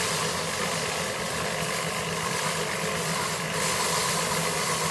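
Drum paddy thresher running steadily as rice sheaves are fed against its spinning drum: a steady low hum under a dense, even rushing noise.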